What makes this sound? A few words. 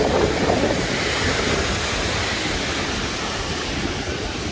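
ocean waves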